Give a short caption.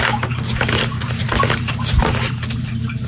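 Pages of a book being leafed through by hand: soft paper rustling with a scatter of light clicks and flaps as the sheets turn.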